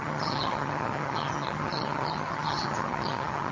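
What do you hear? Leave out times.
Small birds chirping in quick short calls again and again, over a steady background hiss of outdoor noise.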